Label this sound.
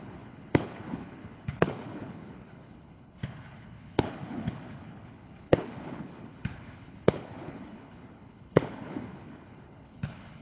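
fireworks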